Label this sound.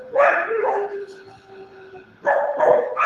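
dog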